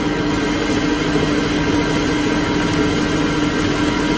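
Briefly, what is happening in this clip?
ALCK6163X1500 CNC lathe running steadily during a machining test: a steady hum with several held tones.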